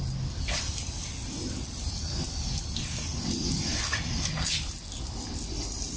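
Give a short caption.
Water from a garden hose running over a dog's wet coat and splashing onto paving tiles, a steady hiss with a few brief splashes, while the dog pants.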